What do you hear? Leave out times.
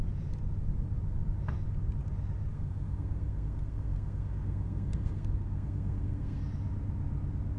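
Diesel locomotives of an approaching freight train.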